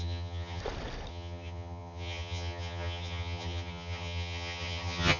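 Baitcasting reel being cranked with a low, steady whir while a small bass is reeled in, with faint splashing, and one loud short thump about five seconds in as the fish is brought onto the bank.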